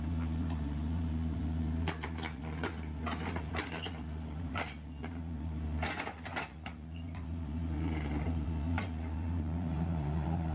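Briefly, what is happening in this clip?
John Deere 50G compact excavator's diesel engine running steadily under load while it digs.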